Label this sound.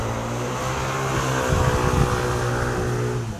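engine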